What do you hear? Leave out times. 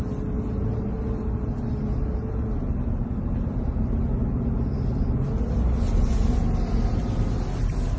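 Steady low rumble of a moving car's engine and tyres heard from inside the cabin.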